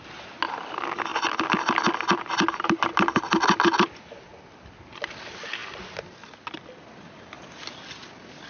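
Wild blueberries pattering and rattling into a hollow plastic container, a dense run of small hits for about three and a half seconds starting about half a second in. Faint rustling of low blueberry bushes follows.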